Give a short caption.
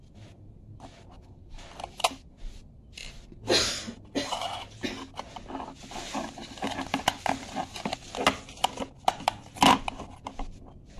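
Irregular clicks, knocks and scrapes of hands handling a metal LED bulb housing and its LED circuit board as the board is taken out.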